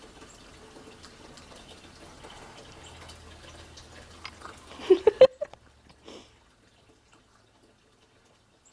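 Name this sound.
cat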